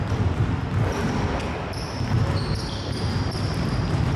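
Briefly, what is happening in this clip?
A basketball bouncing on a hardwood gym floor as a player dribbles, over a steady hall noise, with short high squeaks of sneakers on the court.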